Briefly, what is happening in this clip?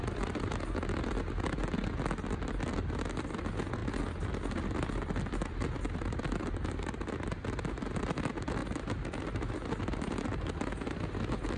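Aerial fireworks going off in a dense, continuous barrage: many rapid, overlapping bangs and crackles with no pause, loud throughout.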